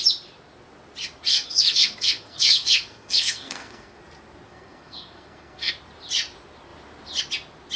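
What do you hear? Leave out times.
Eurasian tree sparrows chirping: short, high chirps in bursts.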